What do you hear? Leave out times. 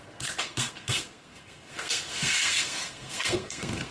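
A dog barking.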